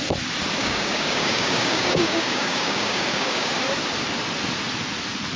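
Strong wind blowing over the microphone, a steady rush of noise. There is a light knock just after the start and another about two seconds in.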